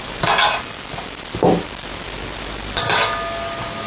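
Kitchen bowls knocking and clinking as they are handled on a table: three separate knocks, the loudest about one and a half seconds in, the last one ringing briefly.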